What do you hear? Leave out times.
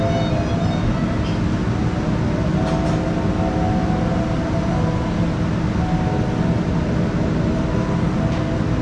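Steady mechanical rumble and hiss from a glassblowing studio's gas-fired glory-hole furnaces and overhead exhaust hoods.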